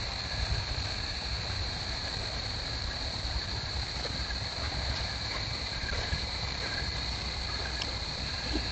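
Steady chorus of night insects: a continuous high-pitched trill that holds one pitch without a break, over a faint low hiss.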